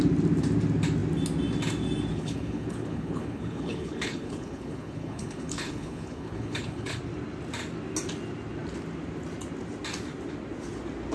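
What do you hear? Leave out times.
Hand-eating sounds: fingers mixing rice and curry on a steel plate.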